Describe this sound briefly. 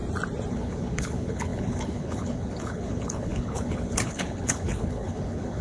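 English bulldog chewing crunchy snacks: faint, irregular crunches and clicks.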